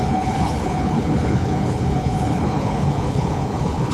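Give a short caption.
Kawasaki C151 metro train running on elevated track, heard from inside the car.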